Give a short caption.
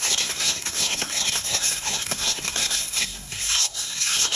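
Long metal spatula stirring and scraping a thick carrot kalakand mixture around a steel kadai, in quick continuous strokes against the pan.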